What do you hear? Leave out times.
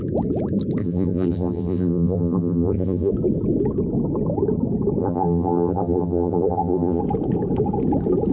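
Low, steady underwater bubbling and gurgling of water, with scattered small pops and clicks.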